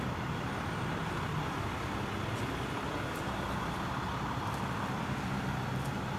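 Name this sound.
traffic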